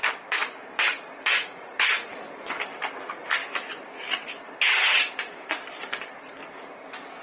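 Freshly sharpened knife slicing through a sheet of magazine paper as a sharpness test: a quick run of short, crisp cutting and rustling strokes, the longest and loudest about four and a half seconds in, then lighter paper rustles.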